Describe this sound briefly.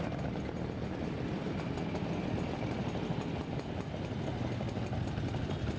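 Many vintage motorcycle engines running together as a procession of old motorcycles and scooters rides past one after another, forming a steady, unbroken mix of engine noise.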